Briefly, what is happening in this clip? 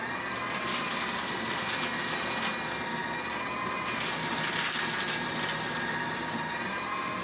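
Small electric paper shredder running with a steady motor whine that dips in pitch each time sheets are fed in, with several bursts of crunching paper being cut.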